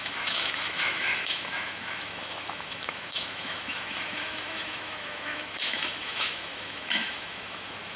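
Four sharp cracks of dry wood, spaced about two seconds apart, the last two the loudest, over a quiet forest background.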